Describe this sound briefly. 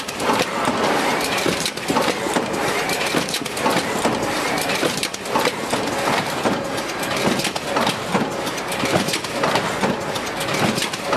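Marden Edwards BX100FF overwrapping machine running at about 35 cartons a minute, a dense, steady mechanical clatter of many small clicks from its moving parts.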